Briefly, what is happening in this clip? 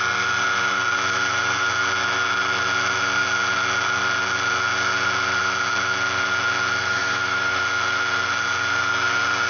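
Paramotor engine and propeller running steadily in flight, held at a constant throttle, with a strong steady high hum over the engine note.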